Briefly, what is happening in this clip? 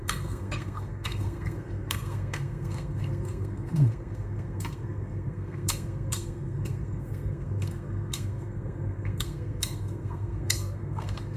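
Close-up eating sounds: chewing fried shell-on shrimp and fresh green chili, with many sharp crunches and wet mouth clicks over a steady low hum. Four short sounds slide down in pitch.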